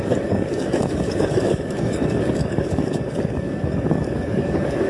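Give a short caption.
Electric longboard rolling on a paved trail: a steady rumble of the wheels on asphalt with wind on the microphone, over a faint motor whine that falls in pitch as the board slows.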